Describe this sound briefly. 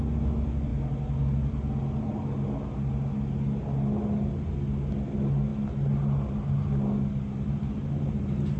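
Aircraft flying overhead.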